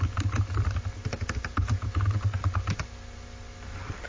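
Typing on a computer keyboard: a quick run of keystrokes for about three seconds, then it stops.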